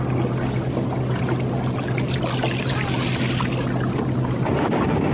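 Water lapping and trickling around a small wooden boat as it is poled across calm water, over a steady low hum. About four and a half seconds in, wind starts buffeting the microphone in louder gusts.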